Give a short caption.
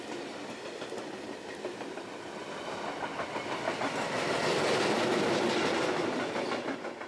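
Freight train of sliding-wall and hopper wagons rolling past close by, wheels clicking rhythmically over the rail joints.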